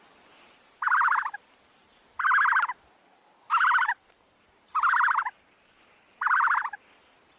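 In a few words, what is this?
animal call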